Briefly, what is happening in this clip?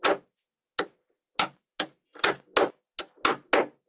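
Small magnetic balls clicking together as strips are snapped onto a magnet-ball wall, in sharp single clicks and quick clusters.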